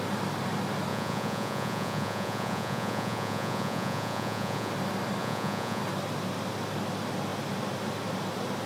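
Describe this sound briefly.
Steady in-flight noise of a Dornier 328 airliner during its descent, heard from inside: a constant rushing hiss of engines and airflow over a steady low hum.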